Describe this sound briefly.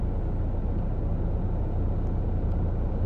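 Steady low hum of a car running, heard from inside the cabin, with no change in level.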